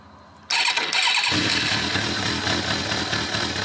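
Motorcycle's electric starter cranking the engine for under a second, starting about a second in, and the engine catching and settling into a steady idle.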